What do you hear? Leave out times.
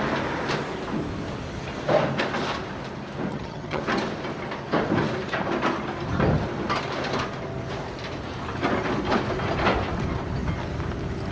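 Demolition-site machinery: heavy diesel trucks running while a loaded truck carrying steel bridge-girder sections drives past, with irregular metal clanks and knocks throughout.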